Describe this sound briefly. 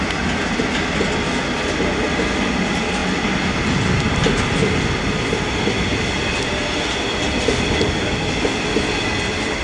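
Intermodal freight train hauled by a DB Cargo Class 66 diesel locomotive rolling past, the wagons' wheels running steadily on the rails.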